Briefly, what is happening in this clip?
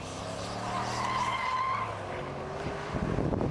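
Two Porsche twin-turbo V8s, a Cayenne Turbo and a Panamera Turbo, accelerating flat out down a runway in a drag race. Their engines rise in pitch and grow steadily louder as the cars close in.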